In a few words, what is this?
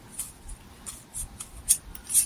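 trading cards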